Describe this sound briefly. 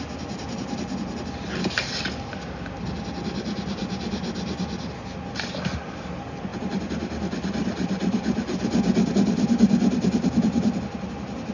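Coloured pencil shading lightly on paper in small circular strokes.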